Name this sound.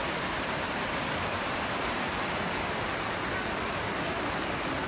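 river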